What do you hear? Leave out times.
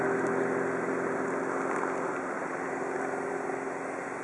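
A motor engine droning steadily with a few fixed tones under a rushing noise, slowly fading away.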